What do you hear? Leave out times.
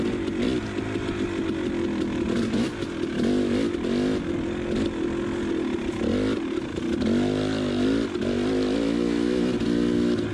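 KTM 300 two-stroke dirt bike engine being ridden, its pitch rising and falling over and over with the throttle.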